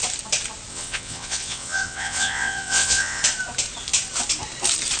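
A rooster crowing once, about one and a half seconds in: one long held call of nearly two seconds. Repeated sharp crackling and rustling runs under it.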